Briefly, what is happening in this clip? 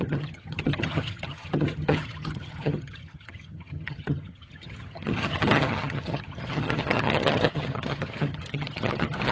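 Sea water slapping and lapping against the hull of a small outrigger boat in irregular knocks and splashes, with wind on the microphone.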